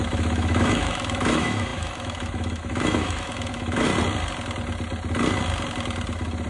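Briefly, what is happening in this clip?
Yamaha WR450F single-cylinder four-stroke engine running and blipped again and again, with a knocking clatter that grows worse with the revs instead of smoothing out. The knock comes from a badly worn piston slapping in its cylinder.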